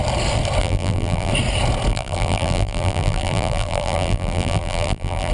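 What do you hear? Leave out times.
Steady rumble and rattle of a cyclocross bike ridden over bumpy grass, picked up by a handlebar-mounted GoPro. Short knocks cut in several times as the bike hits bumps.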